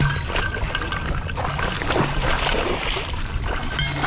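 Hooked bass splashing and thrashing at the water's surface near the bank as it is played on a rod, with repeated short splashes and sloshing water.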